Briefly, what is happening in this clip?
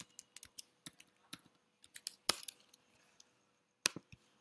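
Computer keyboard typing.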